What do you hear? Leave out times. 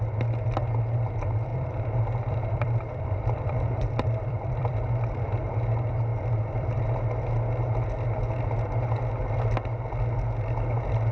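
Steady wind and rolling rumble picked up by a handlebar-mounted GoPro Hero 4 as a bicycle rides along a concrete sidewalk. Scattered clicks and knocks come through as the bike rolls over bumps in the pavement.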